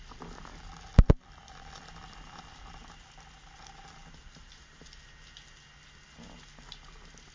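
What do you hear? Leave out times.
Underwater ambience picked up by a speargun-mounted camera: a faint, fine, steady crackle.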